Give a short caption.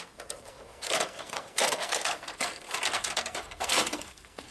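Thin titanium panels of a foldable wood stove being handled and unfolded: irregular light metallic clinks, clatters and scrapes, with rustling of the stove's carry bag.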